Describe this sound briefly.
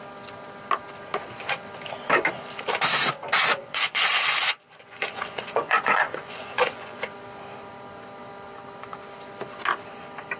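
Hand work on a small steel pin clamped in a cast-iron bench vise.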